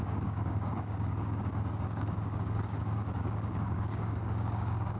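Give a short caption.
Harley-Davidson Street Glide Special's V-twin engine running steadily at cruising speed, with wind and road noise, as heard from the moving bike.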